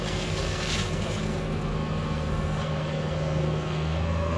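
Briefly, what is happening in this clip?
Cat 304 mini excavator's diesel engine running steadily with the hydraulics working, its level shifting now and then as the arm and bucket move while levelling crushed stone. A few short hisses break in.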